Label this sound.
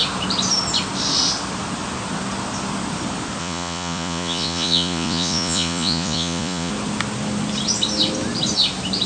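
birds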